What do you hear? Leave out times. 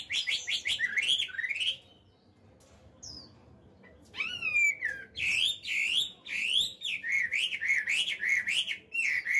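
Chinese hwamei singing.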